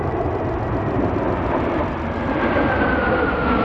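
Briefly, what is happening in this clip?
A formation of Kawasaki T-4 jet trainers flying overhead: a rushing jet roar that grows louder.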